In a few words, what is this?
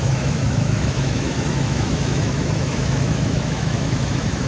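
engine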